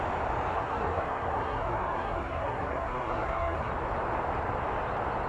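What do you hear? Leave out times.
Steady rushing noise with the faint, high whine of a radio-controlled model biplane's motor flying overhead.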